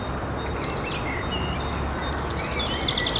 Martha-Stein-Weg, Bad Berka, Deutschland - In the Park in Spring
A binaural recording.
Headphones recommended for best listening experience.
Winds and bird calls, human voices and vehicular drones around the park.
Recording technology: Soundman OKM, Zoom F4.